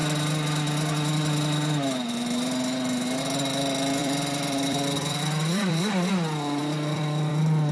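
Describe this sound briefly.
Small two-stroke petrol engine of an RC boat idling steadily out of the water.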